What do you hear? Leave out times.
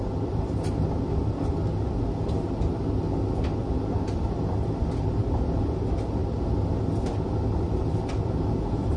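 Hoover dryer running on its drying cycle: a steady drum-motor and fan noise with occasional light clicks.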